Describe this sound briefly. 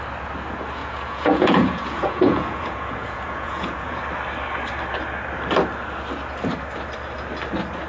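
Parts and boxes being handled on a pickup's tailgate: a few short knocks and rattles.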